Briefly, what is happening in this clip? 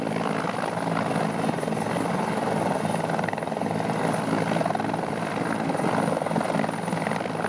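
Military helicopter hovering low with a sling load of sandbags: a steady drone of rotor and engine made of several low, even tones, with a thin high whine on top.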